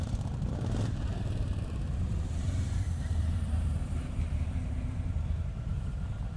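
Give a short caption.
Several cruiser motorcycles running and pulling away slowly one after another, a loud, steady, deep engine rumble.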